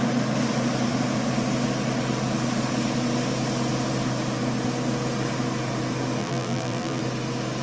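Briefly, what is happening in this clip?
Laverda AL Quattro Techno combine harvester running at a steady pitch while harvesting barley, its engine and threshing mechanism humming; the sound fades gradually as the machine moves away.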